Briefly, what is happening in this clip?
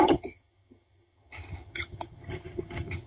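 Handling noise close to a phone's microphone.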